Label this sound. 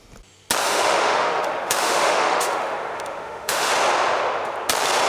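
pistol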